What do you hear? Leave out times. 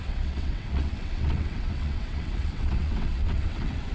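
Interior noise of a city bus driving on a wet road: a steady low rumble of the ride with tyre hiss, and a few knocks and rattles from the cabin.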